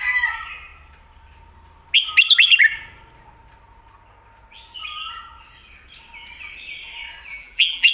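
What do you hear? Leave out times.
Red-whiskered bulbul singing.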